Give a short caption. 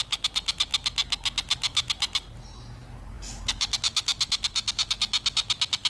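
Oriental dollarbird (tengkek buto) giving its fast chattering 'kek-kek-kek' call.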